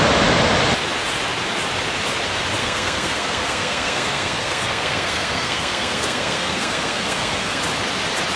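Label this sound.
stream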